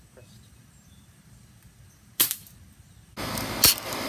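Airsoft rifle, fitted with a homemade cardboard suppressor, fired once about two seconds in: a short, sharp pop. A steady hiss then starts suddenly, and a second, louder shot follows near the end.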